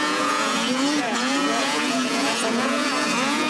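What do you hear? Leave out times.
Several racing snowmobile engines revving hard, their pitches rising and falling and overlapping as the sleds accelerate past.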